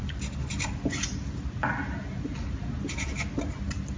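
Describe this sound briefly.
Marker pen writing on paper: a series of short, scratchy strokes.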